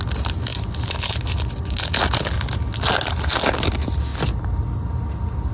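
Foil trading-card pack wrapper being torn open and crinkled by hand, a dense run of sharp crackles that thins out after about four and a half seconds.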